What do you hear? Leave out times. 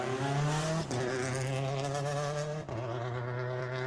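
Hyundai i20 N Rally1 car accelerating hard past and away, its turbocharged engine climbing steeply in pitch.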